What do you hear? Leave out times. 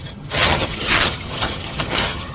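Irregular rustling, scraping and clicks of camping gear being handled, over a steady low rumble.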